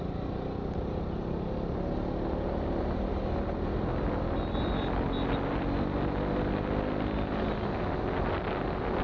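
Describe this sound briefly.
KTM Duke 125's single-cylinder engine running under way.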